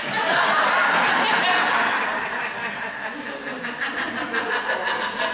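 Audience laughing and chuckling, swelling about half a second in and then fading away gradually.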